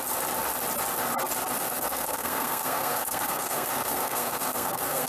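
Mira Advance ATL electric shower running, water spraying steadily from the shower head, during its commissioning run at temperature setting eight.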